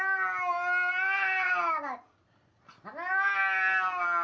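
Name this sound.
cat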